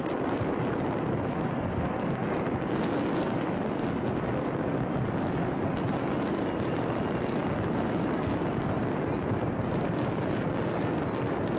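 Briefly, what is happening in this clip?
Massed fireworks barrage: many bursts and crackles merging into a steady, loud din, with no single bang standing out.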